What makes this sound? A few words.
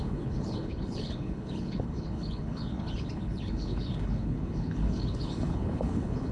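human voice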